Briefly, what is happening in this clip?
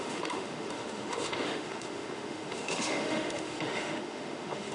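Light metal clicks and scrapes as a steel EMT set-screw connector is turned by hand in the knockout of a steel electrical box, being locked down. The clicks come irregularly, a handful of them, each short.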